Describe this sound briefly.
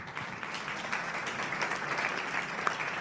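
Audience applauding: a few scattered claps.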